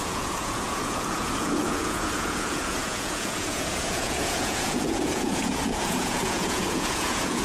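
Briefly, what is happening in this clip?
Howling wind.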